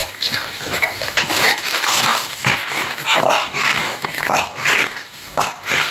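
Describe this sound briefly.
French bulldog puppy vocalizing close to the microphone: a quick, irregular string of short whines and grunts with a few brief yips.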